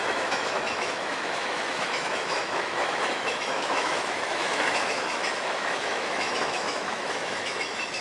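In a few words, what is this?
freight train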